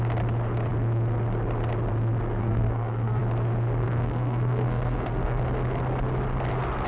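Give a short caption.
Nissan Silvia S13's engine under way on a race track, heard loud from inside the cabin.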